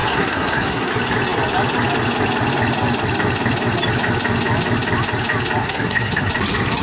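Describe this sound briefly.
Small Diema narrow-gauge diesel locomotive engine running, growing louder as it approaches.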